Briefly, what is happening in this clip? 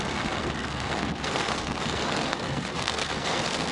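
Heavy, wind-driven rain drumming steadily on a car's windshield and roof, heard from inside the moving car, with a steady low rumble of the car's engine and tyres underneath.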